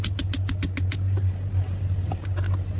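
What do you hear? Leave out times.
A vehicle engine idling steadily underneath.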